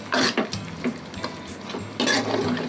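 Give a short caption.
A metal ladle stirring thin curry in an aluminium kadai, clinking and scraping against the pan in irregular strokes, with a faint low hum underneath.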